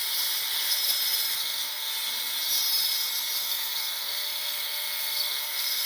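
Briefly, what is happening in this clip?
Dental surgical equipment running in the operatory: a steady high-pitched hiss with a faint whine.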